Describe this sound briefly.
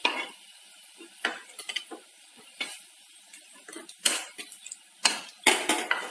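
A metal spatula clinking and scraping against an iron kadhai as fried pakoras are lifted out of the hot oil, in irregular knocks. The oil sizzles faintly between the knocks.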